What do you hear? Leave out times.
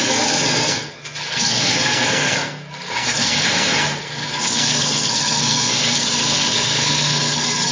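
Wood lathe turning a large wooden bowl, a hand-held turning tool cutting shavings off the spinning wood.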